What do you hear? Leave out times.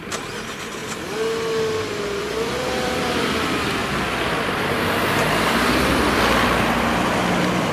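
Road traffic moving off over a railway level crossing.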